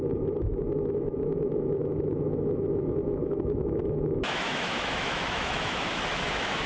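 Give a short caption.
Rushing water of a river rapid or waterfall: a loud, steady hiss.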